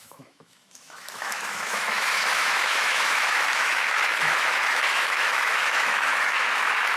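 Audience applauding. A few scattered claps about half a second in swell into steady clapping that holds to the end.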